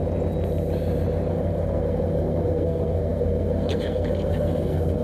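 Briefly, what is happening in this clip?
Steady low rumble of wind on the microphone.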